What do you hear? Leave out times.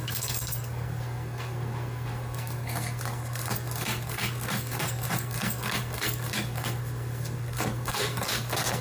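A chihuahua scratching with her claws at the fabric and mesh of a zippered dog stroller, trying to dig her way out.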